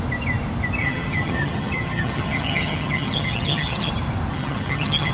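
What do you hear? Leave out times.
Several songbirds chirping and singing from the trees: quick runs of short high notes throughout.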